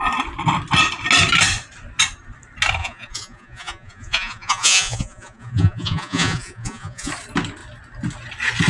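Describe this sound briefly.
Small hard objects of metal and glass clinking and clattering as they are handled, in irregular knocks and rattles with several denser bursts of rattling.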